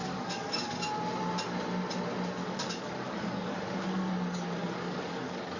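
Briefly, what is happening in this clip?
Heuliez GX 417 articulated bus heard from inside the cabin while riding: engine and driveline running, with tones rising and falling as it speeds up and slows, and rattles and clicks from the body.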